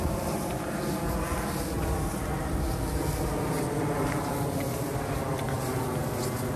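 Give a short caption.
A steady, engine-like drone: a low rumble with a held, slightly wavering hum over it.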